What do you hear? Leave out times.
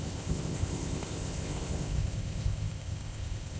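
Small motorcycle engine running and road noise, heard from inside a moving motorcycle-sidecar tricycle.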